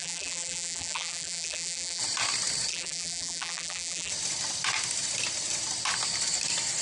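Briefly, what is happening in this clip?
Lego Great Ball Contraption module with strain wave gearing, driven by an aftermarket motor, running with a steady mechanical whir of plastic gears.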